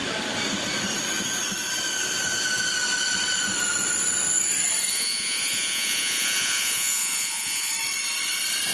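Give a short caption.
Train running along a platform, its wheels squealing in several long, high, steady tones over a rumble.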